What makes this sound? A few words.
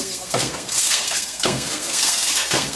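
breaking glass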